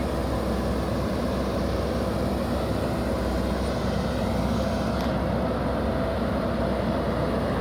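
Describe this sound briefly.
Diesel engine of a JCB backhoe loader running steadily under working load, with three abrupt changes in its tone.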